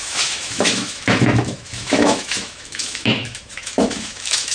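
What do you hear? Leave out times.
Hands crumpling clear plastic film and foil, and sweeping loose rice grains and scraps across a hard board: irregular crinkling and rustling broken by small clicks and rattles.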